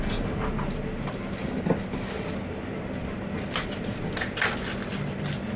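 Soft handling noises: a few light clicks and rustles, the two loudest about three and a half and four and a half seconds in, over a low steady hum.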